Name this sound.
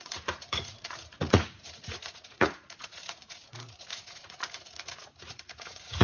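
machine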